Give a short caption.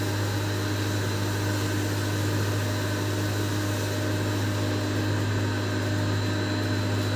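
A sugar pulverizer (grinding mill) runs at full speed, grinding granulated sugar as it is fed into the hopper. It makes a steady, loud hum with a thin high whine above it.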